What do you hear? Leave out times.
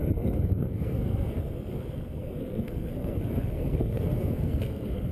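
Wind buffeting a camera microphone.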